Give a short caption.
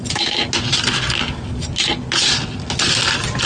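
Plastic spoon scraping goldfish crackers across a paper plate and tipping them into a plastic cup: an irregular run of short scrapes and light clatters.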